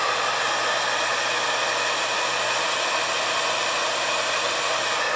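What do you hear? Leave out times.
Handheld hair dryer running on its cool setting, a steady rush of air blown across wet fluid acrylic paint on a canvas.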